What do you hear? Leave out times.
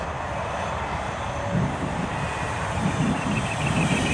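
Radio-controlled model PCA-2 autogyro in flight: a steady drone from its motor and spinning rotor over a noisy hiss.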